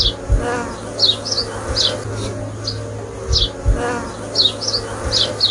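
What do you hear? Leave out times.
Honeybees buzzing at an opened hive, a steady low hum, with many short, high chirps of small birds scattered throughout.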